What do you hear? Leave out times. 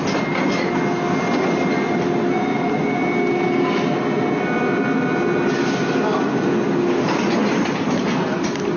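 Toronto subway car heard from inside as it pulls into a station: steady running rumble with long whining squeals, a few sharp clatters, and the doors sliding open.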